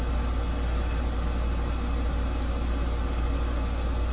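A steady low hum, unchanging throughout, with no other distinct sound standing out.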